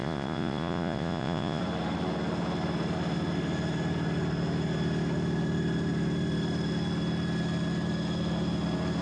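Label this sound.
propeller engine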